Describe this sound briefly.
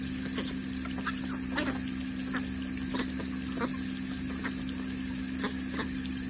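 Backyard chickens and ducks clucking and dabbling at a tub of water, many short sounds scattered throughout over the steady rush of water pouring from a garden hose onto gravel, with a steady low hum underneath.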